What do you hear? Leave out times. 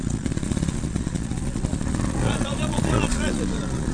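A trials motorcycle engine running at low revs.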